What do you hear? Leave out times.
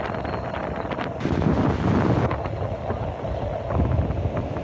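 Sea surf breaking along the shore, with wind buffeting the microphone.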